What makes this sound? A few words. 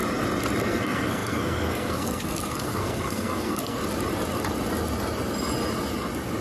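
street noise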